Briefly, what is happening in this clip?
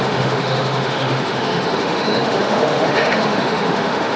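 Jet airliner engines fading away as the aircraft climbs out after takeoff. After a sudden cut, a steadier, quieter jet noise from an Embraer E-Jet regional airliner landing on the runway, with faint high chirps over it.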